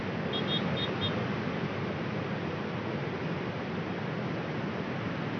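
Floodwater rushing fast and steadily across a submerged road, a continuous churning wash of water. About half a second in there are four or so short, high chirps.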